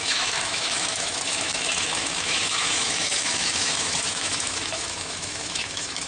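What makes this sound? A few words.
frying egg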